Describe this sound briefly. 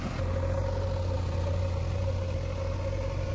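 JCB 3DX backhoe loader's diesel engine running steadily under load as the front loader bucket pushes and levels soil.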